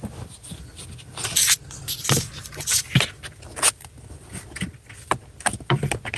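Scattered, irregular clicks and taps of small metal and plastic parts being handled at a car's accelerator pedal mount, over a low steady hum.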